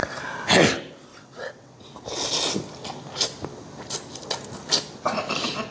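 A man slurping up mouthfuls of cold naengmyeon noodles in a run of short, hissy sucks. About half a second in there is one sharp cough-like burst from his throat.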